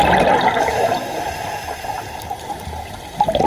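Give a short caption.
Scuba regulator exhaust bubbles heard underwater.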